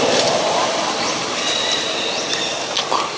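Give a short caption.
Outdoor natural ambience.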